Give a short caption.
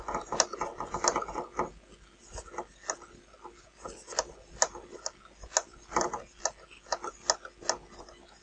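Hard 3D-printed plastic parts clicking, tapping and rubbing as the wing is fitted and screwed onto the fuselage of a model plane. Irregular sharp clicks throughout.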